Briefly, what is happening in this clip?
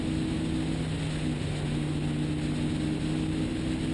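Motorcycle engine running at a steady highway cruise, its tone drifting slightly up and down a few times, under continuous wind rush over the microphone.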